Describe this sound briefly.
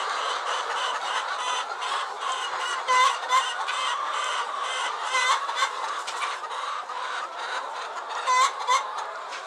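A large flock of laying hens clucking and chattering without a break.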